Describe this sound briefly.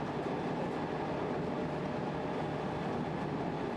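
Electric local train running steadily along the line, heard from on board: a continuous rolling rumble of wheels on rail with faint steady motor tones that come and go.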